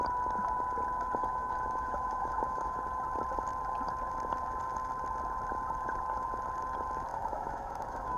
Inkūnai, Lithuania, singing spring
Cold clear water spring. When you put a hydrophone in it, you hear strange singing sound
11 August, ~13:00